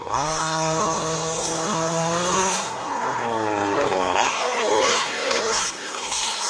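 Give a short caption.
HPI Baja 5T's small two-stroke petrol engine on its first tank of fuel, revving up and down again and again as the RC truck is driven, idling between throttle bursts.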